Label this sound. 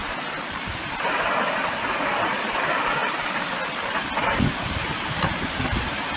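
background noise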